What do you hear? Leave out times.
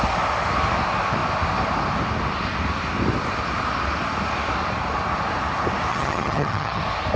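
Airbus A320-214's CFM56 jet engines running steadily, a constant whine-and-rush with no spool-up, while wind gusts buffet the microphone with irregular low rumbles.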